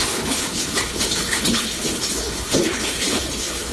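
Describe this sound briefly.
Kitchen tap running faintly while hands are washed and rubbed under the stream, rinsing off bread dough.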